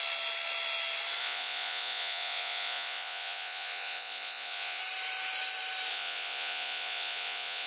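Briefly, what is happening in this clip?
Electric drill clamped to a bench, spinning an abrasive polishing wheel against a steel sword blade: a steady motor whine over a grinding hiss, its pitch wavering slightly.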